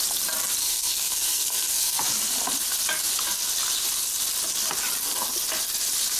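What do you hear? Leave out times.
Coated fish fillets frying in a pan, a steady sizzle, with a few light clinks of metal utensils scattered through it.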